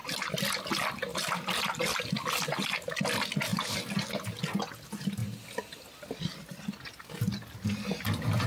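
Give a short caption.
Two large dogs lapping water from a metal trough.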